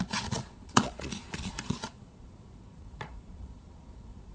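Hand mixing soft no-glue slime in a plastic bowl: a quick run of wet clicks and squelches for about two seconds, then quieter, with one more click about three seconds in.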